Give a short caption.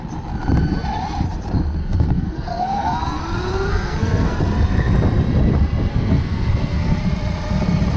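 RC car's motor whining, its pitch rising and falling again and again as the throttle is worked, over a constant rumble from the knobby tyres rolling across rough broken-tile paving.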